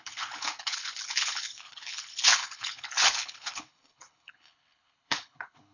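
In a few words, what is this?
card pack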